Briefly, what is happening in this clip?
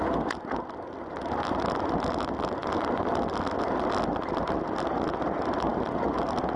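Bicycle tyres rolling over a cracked concrete trail, a steady rolling rumble with small rattles and ticks from the bumps.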